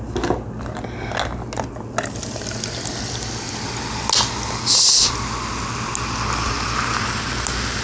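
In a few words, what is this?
soda can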